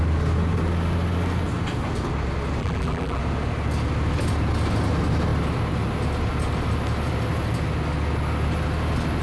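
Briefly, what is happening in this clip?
Vehicle interior noise while driving on a dirt road: a steady low engine drone over the noise of tyres on the road surface.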